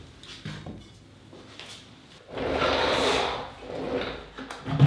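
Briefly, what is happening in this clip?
Snap-on lid of a plastic glaze bucket being worked loose and pulled off: a series of sharp plastic knocks and pops.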